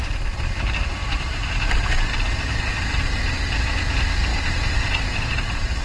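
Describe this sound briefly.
A 2001 BMW F650GS Dakar motorcycle's single-cylinder engine running on the move under heavy wind noise and low rumble on the camera microphone.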